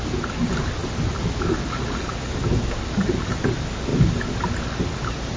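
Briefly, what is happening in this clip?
Water lapping and dripping against a kayak hull: soft, irregular small splashes and knocks.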